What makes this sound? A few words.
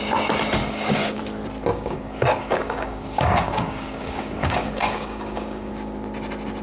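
laminate planks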